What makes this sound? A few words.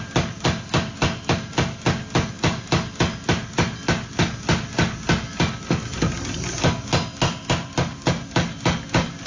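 power hammer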